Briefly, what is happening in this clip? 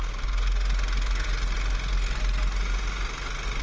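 Racing go-kart engine running steadily under way, heard from a camera mounted on the kart, with a heavy low rumble of wind and chassis vibration on the microphone.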